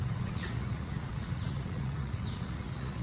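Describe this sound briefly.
Birds chirping in the surrounding trees: many short, high chirps, each falling in pitch, repeated throughout over a steady low rumble.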